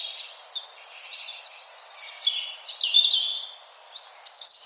Soundscapes > Nature
A recording from Hopwas woods. edited using RX11.